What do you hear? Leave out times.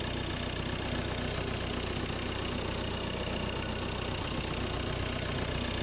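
2014 Ford Ranger's 2.2-litre four-cylinder turbodiesel idling steadily, heard close up with the bonnet open.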